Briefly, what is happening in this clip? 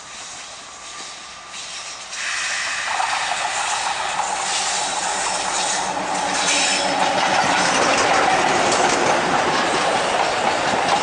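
Diesel locomotive engine humming as it approaches.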